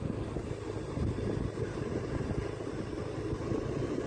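Motorcycle running along a road with a steady low engine rumble, mixed with wind buffeting on the microphone as it rides.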